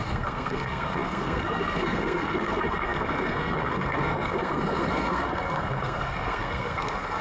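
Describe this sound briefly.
Underwater ambience picked up through a camera housing.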